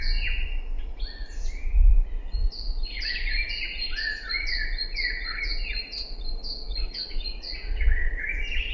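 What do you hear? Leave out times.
Eurasian nuthatches singing.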